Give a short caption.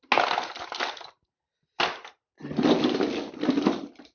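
Handfuls of loose loaded 12-gauge shotgun shells, plastic hulls with brass heads, clattering as they are dropped and pushed into a plastic ammo box.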